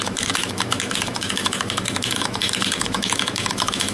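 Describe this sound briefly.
Alais R2 Alice-layout mechanical keyboard being typed on, with Hyperglide Brown tactile switches on a carbon fibre plate and GMK ABS keycaps.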